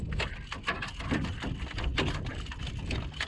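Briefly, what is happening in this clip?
Wind buffeting the microphone in an open fishing boat, with repeated knocks and handling noise from rod, reel and gear while a hooked redfish is fought and brought aboard.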